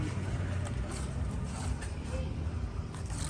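Handling noise of a loudspeaker crossover circuit board being turned over in the hand: scattered light scrapes and clicks, over a steady low rumble.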